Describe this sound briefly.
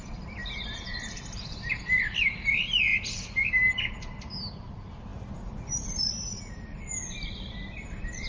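Garden birdsong: songbirds singing short, varied chirping phrases one after another, with brief gaps, over faint low background noise.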